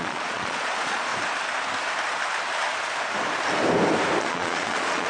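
Steady hiss of rain falling with wind during a thunderstorm, with a short louder low swell about three and a half seconds in.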